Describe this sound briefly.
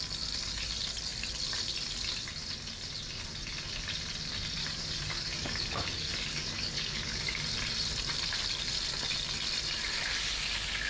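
Thin, flour-dusted veal fillets sizzling steadily as they brown in olive oil in a stainless steel pan.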